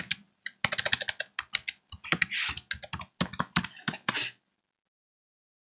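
Typing on a computer keyboard: a quick run of key clicks entering a sudo password, stopping after about four and a half seconds.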